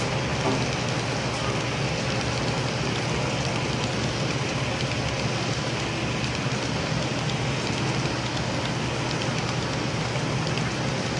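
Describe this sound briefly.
HO scale double-stack container cars rolling past on the track: a steady rushing clatter of many small wheels on rail.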